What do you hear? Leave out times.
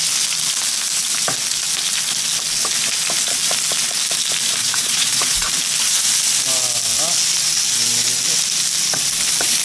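Pork belly frying on a large flat steel griddle: a steady, dense sizzle of rendering fat, with frequent short clicks and taps of metal tongs and a knife working the meat.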